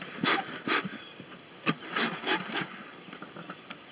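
Bee smoker bellows being pumped: repeated short puffs of air hissing through the fire pot, about two or three a second with a brief pause, followed near the end by a few light metallic clicks of the smoker's lid.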